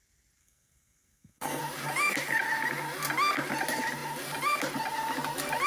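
LabelRange BT320 thermal label printer feeding labels, its motor running with a low hum and a whine that rises in steps, with a click about every 1.2 seconds. It starts about one and a half seconds in, after a silent gap.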